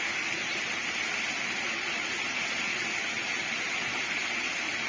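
Steady hiss of flowing river water, even and unbroken, with no single event standing out.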